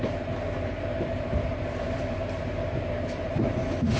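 Steady low background hum with a thin steady tone above it, and a soft knock near the end.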